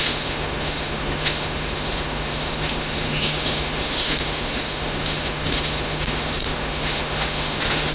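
A fallow deer buck grazing: faint, scattered crisp clicks of its bites tearing at grass, a few a second, over the steady hiss of a trail camera's microphone.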